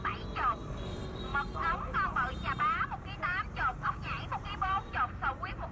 Speech > Solo speech
Woman sell squid and clam say 'Mực ống con bự chà bá một ký 80, mực ống nháy một ký 40, sò huyết một ký 40, sò huyết một ký 60, sò huyết một ký 70!'. Record use iPhone 7 Plus 2025.05.07 17:18